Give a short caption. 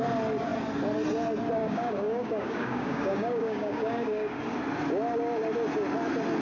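A field of modified sedan speedway cars racing together on a dirt oval, their engines running hard in a steady, dense mix of many overlapping engine notes that waver in pitch as the cars go through the turns.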